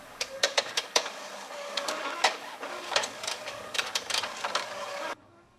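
Epson XP-610 inkjet printer running as it prints onto a disc in its CD tray: a steady mechanical whirr with a faint hum and scattered clicks, which stops suddenly near the end.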